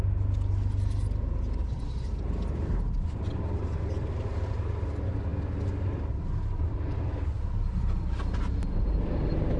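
Fishing boat's engine running steadily with the boat under way: a loud, low, continuous drone.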